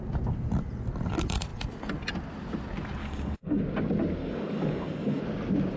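Knocks and handling noise aboard a drift boat, with a cluster of sharp clatters about one and a half seconds in. After a sudden break just past the middle, steady wind noise on the microphone with water and boat sounds.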